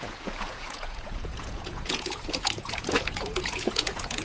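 Shallow seawater splashing and sloshing in irregular small splashes around someone wading, over a low rumble.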